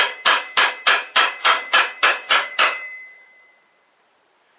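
Hammer blows on a cold chisel driving the lock nut on a lawn mower engine's threaded muffler pipe to break it loose: sharp metallic strikes about three a second. They stop about three seconds in, the last one ringing briefly as it fades.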